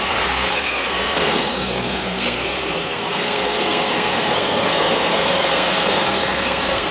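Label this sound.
table saw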